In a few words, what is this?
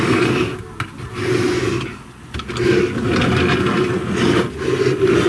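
toy wheels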